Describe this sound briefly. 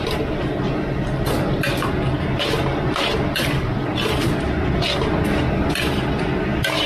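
A metal spatula and a metal spoon scraping and clinking against a large steel wok as glass noodle salad is tossed and mixed.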